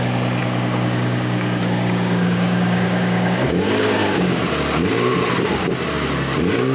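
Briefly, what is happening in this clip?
Nissan 350Z's 3.5-litre V6 idling, its speed stepping down and back up a few times, with an exhaust leak still blowing at the joint where the right-bank manifold meets the cat despite its nuts having been tightened.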